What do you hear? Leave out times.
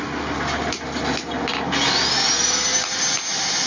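Repeated, irregular hand-hammer blows on metal at an anvil, striking a blade set across red-hot rebar.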